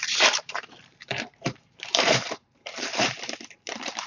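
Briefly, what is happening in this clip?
Crinkling and tearing of a trading-card pack's shiny wrapper as it is opened by hand, along with rustling as the pack and its cardboard box are handled.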